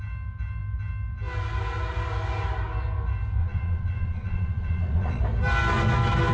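Train whistle sounding twice over the low rumble of a moving train: a blast of about a second and a half near the start, then a louder, longer one near the end.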